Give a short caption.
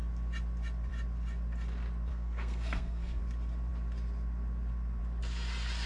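DeWalt cordless drill with a countersink bit cutting countersinks into teak trim.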